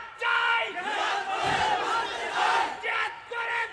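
A large crowd chanting slogans in unison, in a series of short repeated shouted phrases.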